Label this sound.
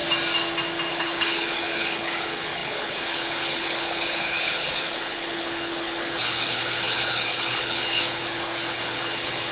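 welding arc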